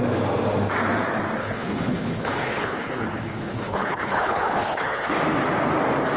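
Table tennis rally: the ping-pong ball knocking back and forth off the rubber paddles and the table top.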